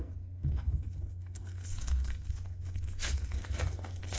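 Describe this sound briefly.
Foil wrappers of 2013 Topps Finest football card packs being torn open and crinkled by hand, in two bouts.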